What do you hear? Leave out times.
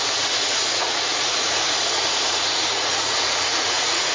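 Airbus A380 taxiing, its four Rolls-Royce Trent 900 turbofans running at taxi power: a steady, even jet hiss.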